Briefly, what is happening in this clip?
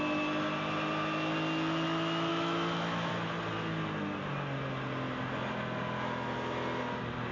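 Porsche 996 GT3 Cup race car's flat-six engine heard from inside the cockpit under hard acceleration. The engine note holds low.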